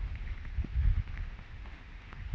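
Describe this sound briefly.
Steady rain falling, with many small raindrop ticks.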